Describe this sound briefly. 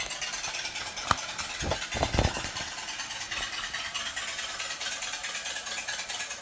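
A page of a large glossy book being handled and turned.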